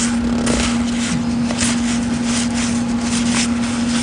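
1992 Topps baseball cards being flipped through one by one in the hand, the cardboard cards sliding and flicking off the stack in quick irregular strokes. A steady low hum runs underneath.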